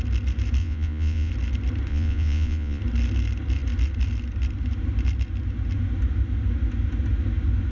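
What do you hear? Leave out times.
Fire engine's diesel engine and tyre noise, a steady low rumble while cruising at freeway speed.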